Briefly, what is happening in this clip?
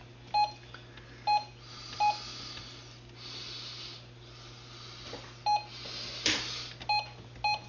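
Key-press beeps from a multifunction printer's control panel as a toddler presses its buttons: short single beeps at irregular intervals, now and then in quick runs of three or four, over a steady low hum.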